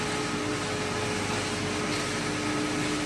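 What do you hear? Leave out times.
Machinery of a wood pellet production line running steadily: motors, a pellet mill and conveyors making a constant din with a steady hum over it that drops out briefly a few times.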